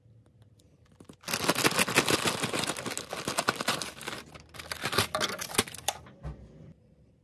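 Packaging being torn open and crinkled: a dense crackling starting a little under one and a half seconds in and lasting about four and a half seconds, with a soft thump near the end.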